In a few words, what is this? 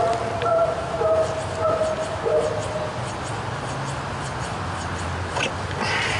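traffic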